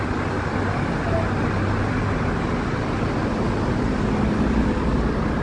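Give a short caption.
Street traffic noise: a steady roar of road vehicles.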